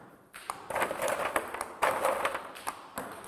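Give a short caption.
Table tennis rally: a ping-pong ball clicking sharply off rubber bats and the table in a steady back-and-forth rhythm as forehand loops are played against a coach's feeds.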